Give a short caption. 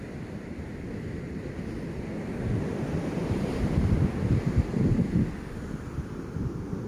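Ocean surf washing up a sandy beach, with wind buffeting the microphone.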